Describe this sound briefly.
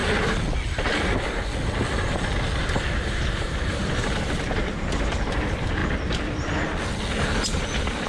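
Mountain bike ridden down a dirt singletrack: wind buffeting the camera microphone over the rumble of knobby tyres on dirt, with scattered clicks and rattles from the bike.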